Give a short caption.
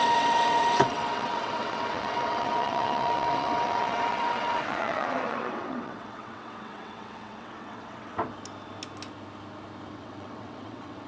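Metal lathe running and turning a bar with a carbide insert tool, its gearing giving a steady whine.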